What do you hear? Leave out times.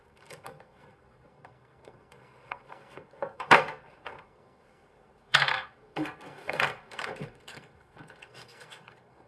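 Clear plastic packaging film and a thin plastic blister tray being handled and pulled apart. It comes as irregular bursts of crinkling and crackling, with several sharp single clicks and taps in between.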